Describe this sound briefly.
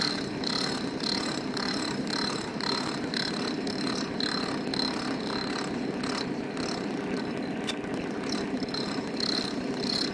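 Milling machine spindle running a shop-made fly-cutter.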